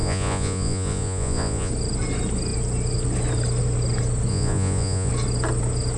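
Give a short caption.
Insects singing in a steady chorus: a continuous high trill with a regular pulsing chirp a little lower, over a steady low hum and scattered faint clicks.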